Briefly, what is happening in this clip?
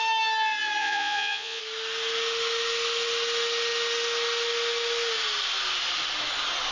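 Bosch plunge router running with a high steady whine while rounding over the curved edge of a wooden board. The pitch sags briefly under load a couple of times.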